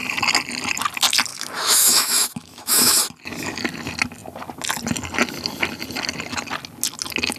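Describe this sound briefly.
Close-miked eating sounds.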